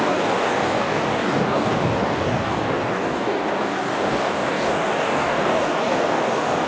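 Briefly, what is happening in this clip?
Rushing water of a waterfall and its rapids.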